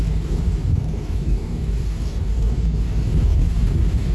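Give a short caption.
Car driving in heavy rain, heard from inside the cabin: a steady low road and engine rumble with the hiss of rain over it.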